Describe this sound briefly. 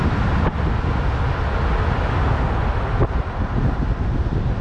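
Wind noise on the microphone and road noise from a moving vehicle, a steady rumble.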